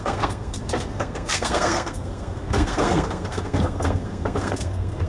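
Irregular knocks, clunks and rustles of people moving about and handling things inside a small boat's wheelhouse, over a faint low steady hum.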